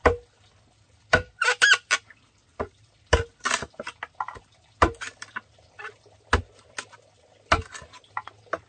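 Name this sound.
machete chopping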